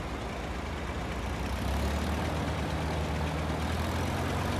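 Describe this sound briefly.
Tractor engine running steadily.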